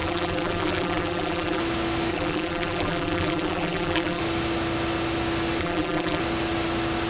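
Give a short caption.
Steady electrical hum, one mid-pitched tone with fainter fixed tones, over a constant hiss. There is no game sound: the recording carries no program audio, only its own noise.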